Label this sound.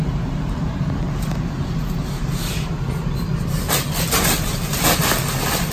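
plastic packaging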